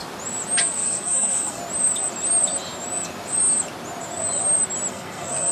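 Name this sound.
bird chicks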